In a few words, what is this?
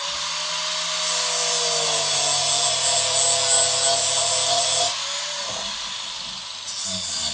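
angle grinder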